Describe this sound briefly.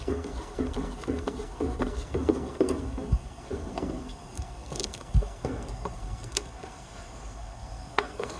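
A bundle of wooden stirring sticks stirring thickening cornmeal batter in a boiling aluminum stockpot: wet sloshing strokes in a quick, uneven rhythm, with scattered clicks of the sticks against the pot.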